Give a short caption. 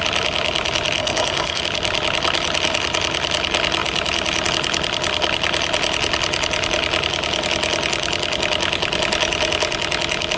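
DeWalt DCF899 cordless impact wrench hammering rapidly on its lowest speed setting, driving a 5/16 by 2½ inch lag bolt into a solid treated 6x6 post.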